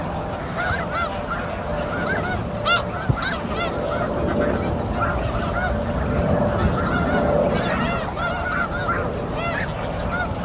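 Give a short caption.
A large flock of snow geese calling without pause, many short honks overlapping into a continuous clamour.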